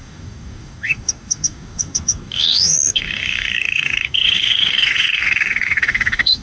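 Domestic canary singing: a few short chirps, a rising note, then a long rolling trill of about three seconds with a brief break in it, its rapid notes coming apart near the end.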